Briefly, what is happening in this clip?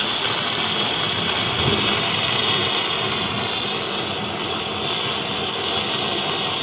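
Gas torch flame hissing steadily as it heats a small mild-steel part for riveting, with a couple of faint clicks.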